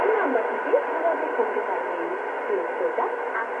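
Shortwave AM broadcast of a voice speaking Bengali, received on a Yaesu FRG-100 communications receiver tuned to 5845 kHz and played through its loudspeaker. The voice sounds thin and narrow, over a steady hiss.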